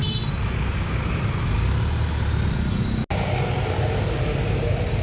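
Steady engine rumble of road traffic at a railway level crossing. A short, high beep comes just after the start, and the sound cuts out for an instant about three seconds in.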